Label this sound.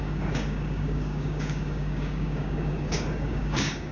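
golf club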